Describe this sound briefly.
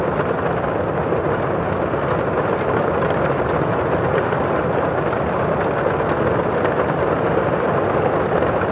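Steady rain, an even, unchanging rush of noise with no distinct drops standing out.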